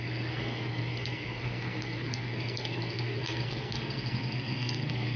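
Scattered light clicks and taps of small metal tools and a brass lock cylinder being handled while the lock is taken apart, over a low steady hum.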